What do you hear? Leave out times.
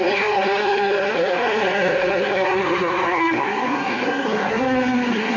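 Electric plunge router running with a loud, steady whine as it is guided along a rail system to cut lap joints in wood panels.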